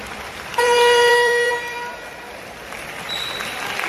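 Basketball arena horn sounding one steady blast, about a second long, over the murmur of the crowd in the hall.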